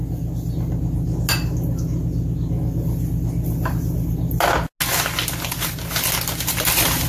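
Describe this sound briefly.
A metal serving spoon clinking and scraping against a bowl and plastic takeout containers as curry is spooned out, with a few sharp clinks.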